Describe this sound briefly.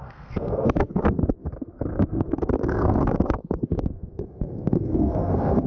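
Water rushing and gurgling around a loose GoPro in its waterproof housing as it is tossed around in the water-slide tube's jets, muffled, with frequent knocks as the camera hits the tube.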